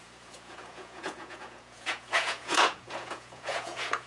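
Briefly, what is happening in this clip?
Wooden tenon being pushed and worked into a hand-chiselled mortise for a trial fit: a few short wood-on-wood scrapes and knocks.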